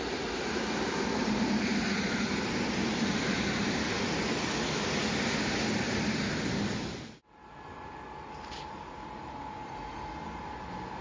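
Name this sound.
electric train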